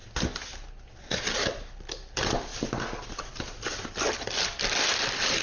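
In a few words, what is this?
cardboard box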